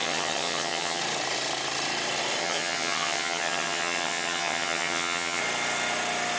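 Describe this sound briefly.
Engine of a ditch-digging machine running steadily.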